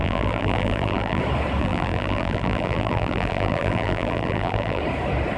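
Water rushing through the open sluices of a canal lock's upstream gates and churning into the chamber as the lock fills. A steady, loud rush with a deep rumble underneath.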